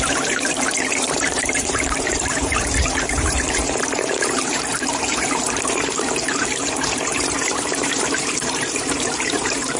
Stefan, a frog from Poland.
Sorry, he is actually a toad!
So, this is a recording of a toad in the pond. I recommend to watch the video, especially the second one, which will explain the bad quality of a second sound.
sound, frog, water, badquality, toads, croak, ambience, noise, frogs, field-recording, pond, toad, nature, ambient